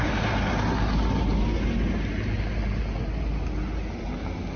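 A large 4x4 off-road vehicle driving past, its engine and tyre rumble swelling about a second in and then fading as it moves away.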